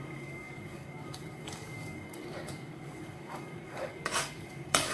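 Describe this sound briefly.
Silicone spatula pressing and scraping pulp against a stainless steel mesh strainer set over a metal bowl, squeezing out its juice, with scattered light clicks and knocks of metal.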